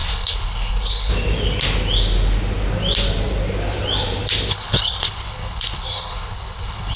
Genappe, Belgique - Electrical fence
During a walk in Genappe, I noticed a small problem in an electrical fence. A short circuit makes tac tac tac...